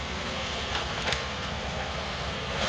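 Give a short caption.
Hitachi hydraulic excavator's diesel engine running steadily under load while it demolishes a building, with scattered sharp cracks and crashes of breaking wood and debris.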